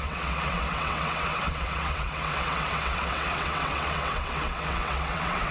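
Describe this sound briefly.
Su-33 fighter's twin jet engines running, heard as a steady rushing noise with a low rumble through a camera mounted under the aircraft as it moves along the concrete runway. The sound holds steady, with no rise or fall in pitch.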